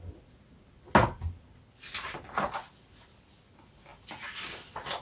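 A large hardcover picture book being handled and opened: a sharp knock about a second in, then soft paper rustling as the cover and first pages are turned.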